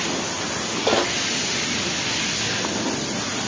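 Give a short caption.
Steady hissing background noise with a few faint, soft knocks and rustles scattered through it.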